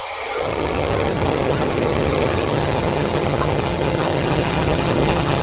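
Ocean surf breaking and washing over rocks as a steady rushing, with wind rumbling on the microphone. The low rumble swells in over the first second or so.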